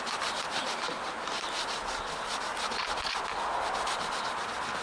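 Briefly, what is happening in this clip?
Cloth rubbing and scrubbing on a car's window trim and glass, wiping off sticker glue softened by remover.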